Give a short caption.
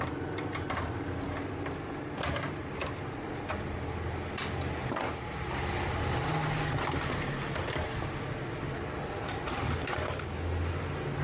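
Irregular sharp clicks and knocks of parts and tools being handled while an induction cooktop is taken apart on a repair bench, over a steady low hum and a faint high-pitched whine.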